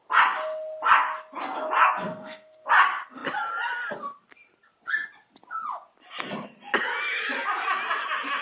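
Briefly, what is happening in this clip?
Chihuahua barking.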